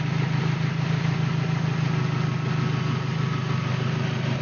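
Modified Toyota Camry's 2.2-litre four-cylinder engine idling steadily and loudly, heard close up over the open engine bay.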